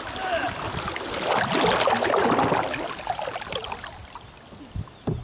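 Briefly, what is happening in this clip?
Kayak paddle strokes in river water.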